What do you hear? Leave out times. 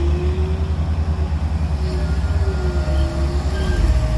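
Diesel engines of a tracked excavator and a loaded dump truck running with a steady low rumble.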